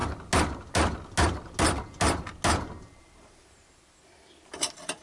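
Hammer blows on a Yamaha XJ900S alternator: about eight sharp strikes, a little over two a second, trying to shift a part that won't come undone. After a pause, a few light clicks and rattles follow near the end.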